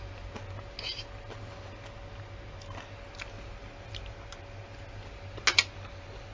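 Mouth sounds of someone chewing a forkful of nachos (tortilla chips topped with avocado and mango), close to the microphone, with a few faint clicks and two sharper clicks close together near the end. A steady low hum runs underneath.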